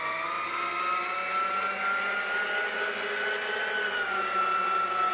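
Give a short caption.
Electric meat grinder running under load as it grinds beef mince. Its motor whine sags in pitch and recovers as the meat feeds through.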